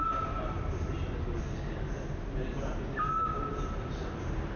Via De Fin, Trieste, Italy - night ambience, owl
night ambience
(SD702, AT BP4025)
7 September